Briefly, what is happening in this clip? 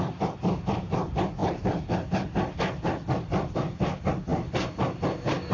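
Class 50 two-cylinder steam locomotive working a freight train.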